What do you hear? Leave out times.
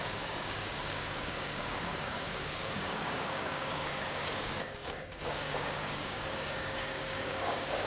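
Eurofine electric high-pressure washer running, its motor-driven pump humming steadily under the hiss of the water jet rinsing foam off a car's rear panel.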